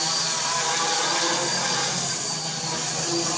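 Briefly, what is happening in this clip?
A quadcopter's four brushless motors (HobbyKing 2210N 1000KV) with APC 9x4.7 props spinning up and flying: a loud buzzing whir with a high whine that rises and falls with throttle.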